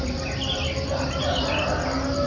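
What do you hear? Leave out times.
Morning bird chorus: many small birds chirping over a steady high insect trill.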